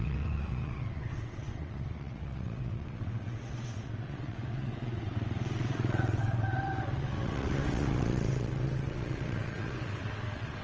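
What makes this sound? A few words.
motorcycle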